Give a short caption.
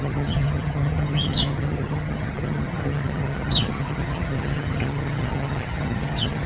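Small birds giving scattered short, high chirps, each sliding quickly downward in pitch, about seven in all, over a steady low background rumble.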